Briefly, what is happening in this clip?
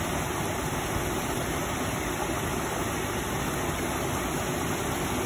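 Water pouring over a small stone weir into a stream channel, a steady rushing.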